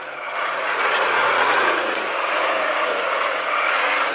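Daihatsu 4x4's engine revving under load as it crawls over rocks, the revs rising to a peak a little under two seconds in, then easing back.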